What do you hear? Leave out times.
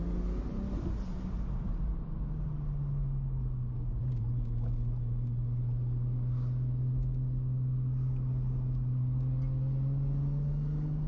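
Turbocharged Toyota 2JZ inline-six in a Nissan 180SX accelerating through the gears.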